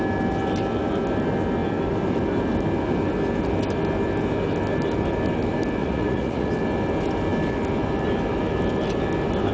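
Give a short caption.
Airbus A320's jet engines running steadily, heard from inside the passenger cabin: a loud, even rush with several steady high tones, as the airliner moves along the ground.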